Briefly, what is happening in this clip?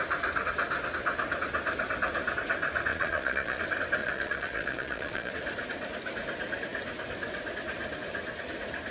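G-scale model freight train rolling along garden railway track: a rapid, continuous clicking of wheels on the rails with a mechanical whir, slowly growing fainter as the train moves away.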